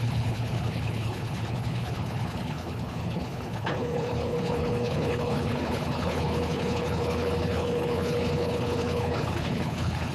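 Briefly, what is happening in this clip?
Brastemp BWT12 12 kg top-loading washing machine on its spin cycle, the laundry basket spinning with a steady hum.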